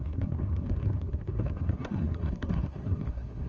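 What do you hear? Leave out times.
Wind buffeting the microphone on a moving motorcycle, over a low rumble of engine and road noise.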